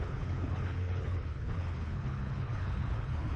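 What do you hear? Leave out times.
Honda ST1300's V4 engine running under way, heard from the bike itself, its pitch rising and falling several times as the rider works the throttle, over a steady rush of road noise.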